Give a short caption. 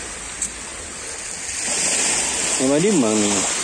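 Surf washing steadily on the beach.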